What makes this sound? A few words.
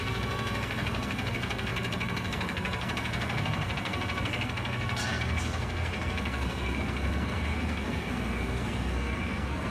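truck engine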